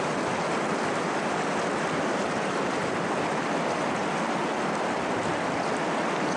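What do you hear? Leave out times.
River water rushing steadily, an even, unbroken hiss of flowing water.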